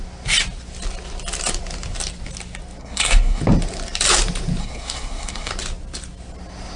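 Foil trading-card pack being torn open and its wrapper crinkled: faint, in a few short bursts, loudest about three to four seconds in.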